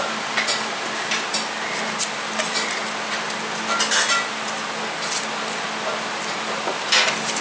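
Small kitchen knife and dry red-onion skins as onions are peeled by hand: irregular light clicks and crackles, the loudest a little before the end. A steady low hum runs beneath.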